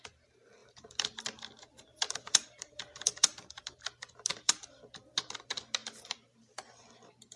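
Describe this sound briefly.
Typing on a computer keyboard.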